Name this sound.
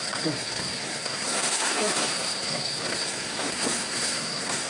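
insect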